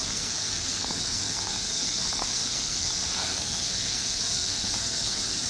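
A collie gnawing kernels off a corn cob, with small faint crunching clicks scattered through. A steady high-pitched hiss runs underneath and is louder than the chewing.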